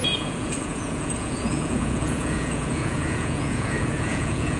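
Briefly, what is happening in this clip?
A diesel lorry's engine idling.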